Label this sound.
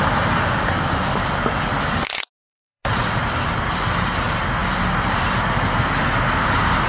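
background noise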